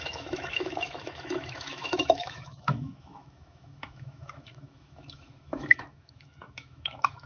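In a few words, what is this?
pouring water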